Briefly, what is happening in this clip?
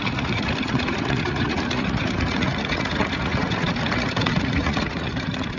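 Sailing yacht under way: a steady rush of water and wind along the hull.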